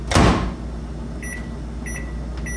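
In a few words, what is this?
microwave oven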